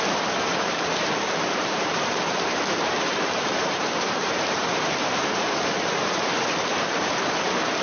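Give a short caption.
Heavy rain falling steadily on a roof, a dense, even hiss that neither swells nor breaks.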